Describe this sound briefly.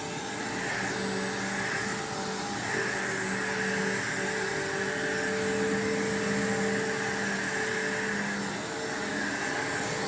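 Bissell PowerForce bagged upright vacuum cleaner (model 3522-1) running on carpet.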